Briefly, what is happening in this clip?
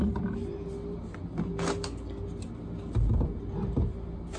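Groceries being handled and put on pantry shelves: scattered knocks and thumps of cans, jars and boxes being set down.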